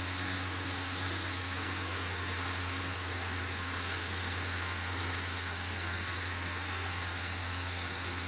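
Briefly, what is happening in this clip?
BMW E39's 2.5-litre straight-six (engine code 256S3, an M52B25) idling steadily.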